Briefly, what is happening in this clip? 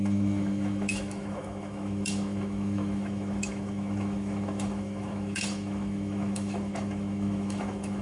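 Midea front-loading washing machine tumbling a wet load during the wash.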